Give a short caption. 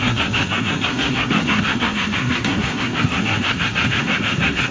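H0-scale model train rolling along the track, a fast, even clicking rhythm from the running train.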